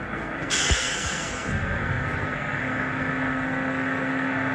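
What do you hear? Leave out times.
Kenworth T880 dump truck's diesel engine running while its hydraulic hoist raises the dump bed.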